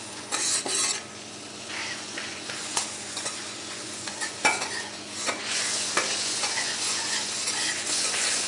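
Chicken thigh pieces sizzling in oil on a hot flat-top griddle, with a spatula scraping and clicking against the griddle plate now and then. The loudest scrapes come about half a second in, and the sizzle grows louder from about five and a half seconds in.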